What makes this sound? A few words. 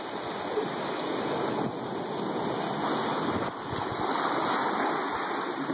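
ocean waves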